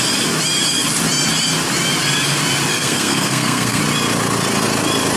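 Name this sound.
animal calls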